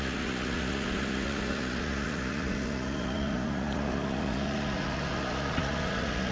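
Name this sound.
engine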